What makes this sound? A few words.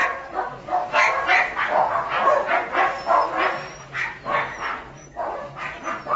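dog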